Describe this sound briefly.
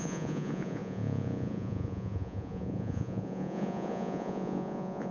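Modified car engines accelerating hard, the engine note climbing and falling in pitch several times.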